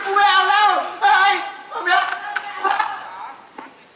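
A performer's voice through the stage microphone: speech or exclamations in short, high-pitched, wavering phrases, with a quieter stretch in the last second.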